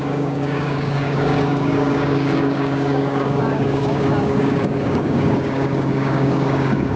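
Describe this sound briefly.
A steady motor drone that shifts slightly in pitch a couple of times, with people's voices over it.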